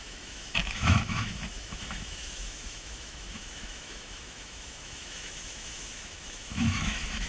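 Snowboard sliding over packed snow on a downhill run, with wind rushing across the camera microphone. Two louder surges of scraping and rushing come about half a second in and again near the end.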